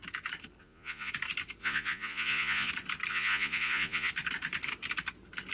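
Fast two-handed typing on a budget LED-backlit mechanical keyboard with clicky switches: a rapid, dense run of key clicks, with short pauses about a second in and near the end.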